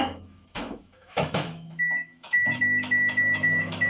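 Microwave oven being loaded and set: three knocks as the bowl goes in and the door shuts, then a string of short high beeps from the keypad as the cooking time is entered. The oven's low running hum starts about two and a half seconds in.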